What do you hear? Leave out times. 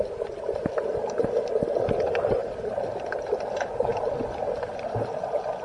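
Underwater ambience heard through a camera held beneath the surface: a steady, muffled rush of moving water that swells and fades slowly, with scattered faint clicks and ticks.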